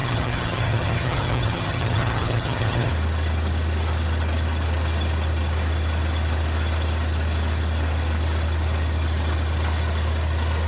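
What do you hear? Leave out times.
Truck-mounted borewell drilling rig running steadily under load, a constant low engine drone under the rushing hiss and splash of water and rock cuttings blown up out of the borehole.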